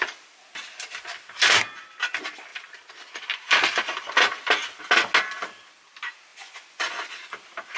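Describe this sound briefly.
Screwdriver and hands working on the opened plastic chassis of a Philips N2234 cassette recorder, which is being taken apart to reach its drive belt. Irregular small clicks, taps and scrapes.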